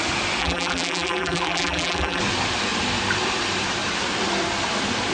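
Steady splashing rush of water pouring into a garden koi pond.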